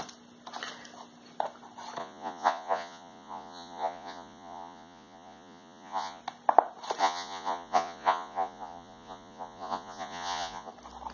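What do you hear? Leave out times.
Thin PET bottle plastic clicking and crackling under hands as it is pressed, held and turned, in irregular sharp snaps.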